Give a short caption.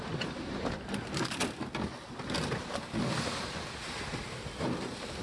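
Wind buffeting the microphone over the rumble and scrape of a plastic sled towed across snow, dry grass and brush behind a tracked robot vehicle.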